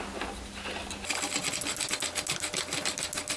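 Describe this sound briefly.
A Shadow-1 muzzle device being screwed onto a Vityaz-SN submachine gun's 16x1 muzzle adapter.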